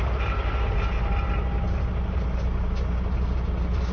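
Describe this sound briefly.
Diesel engine of a MAN 4x4 truck running steadily as the truck drives. The engine note shifts in pitch a few times over a constant road noise.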